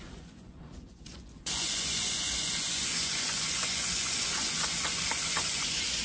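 Water running from a tap into a sink. It comes on suddenly about two seconds in as a steady hiss, with a few small splashes, and cuts off sharply.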